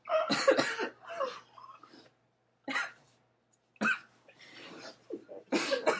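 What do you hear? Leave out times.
Several young people's wordless vocal outbursts of dismay, sobbing, wailing and gasping in irregular bursts broken by short silences.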